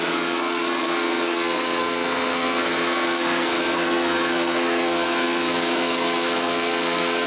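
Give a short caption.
A 12-inch Belsaw planer/molder running, a loud steady machine noise with a hum of several steady tones, as its molding cutter shapes a board. A few brief knocks come first.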